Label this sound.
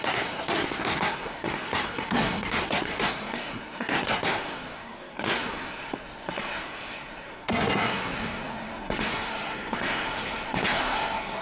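bangs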